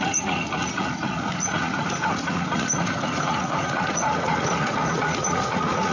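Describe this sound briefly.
Sugarcane crusher running, its geared cast-iron rollers crushing canes as they are fed in: a loud, steady mechanical clatter with a regular high ticking.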